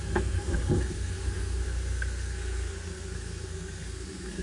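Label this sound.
car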